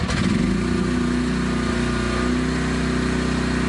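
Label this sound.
excavator engine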